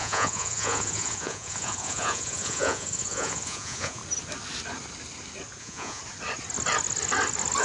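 German Shorthaired Pointer puppies and an adult dog giving short, irregular barks and yips while they play-fight, with a steady high-pitched whine behind them.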